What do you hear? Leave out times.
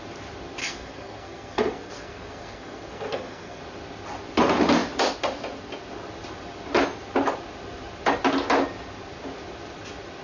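A hard plastic tool case being handled on a wooden workbench.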